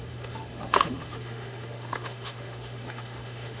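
Packaging being handled and pulled at while opening a parcel: scattered small crinkles and clicks, with one sharp snap about a second in, over a steady low hum.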